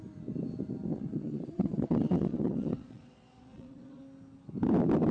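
Radio-control Slick 540 model airplane flying overhead, its motor and propeller giving a faint droning hum. Wind buffets the microphone in gusts, loudest from about four and a half seconds in.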